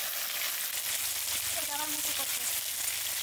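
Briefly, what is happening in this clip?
Marinated katla fish pieces sizzling in hot mustard oil in a clay handi.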